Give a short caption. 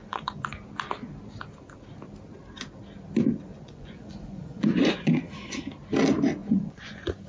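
Scattered small clicks and taps as a baby monkey handles a plastic TV remote on a wooden tabletop.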